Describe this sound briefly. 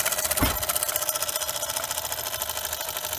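Bing 'Monna' toy steam engine running fast: a rapid, even chuffing with a steady hiss.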